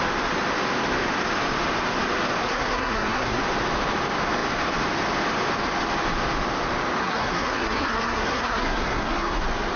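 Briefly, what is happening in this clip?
Boeing 737-800's CFM56-7B jet engines running with a steady, loud roar and a faint steady high whine.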